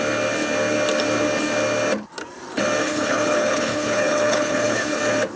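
Benchtop drill press running and drilling holes in a wooden strip: a steady motor hum with a low throb about twice a second. The sound cuts out briefly about two seconds in, then resumes and stops just before the end.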